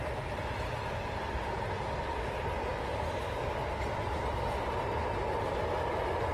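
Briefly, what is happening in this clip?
Container freight train wagons rolling over a girder rail bridge: steady wheel-on-rail noise that goes on without a break.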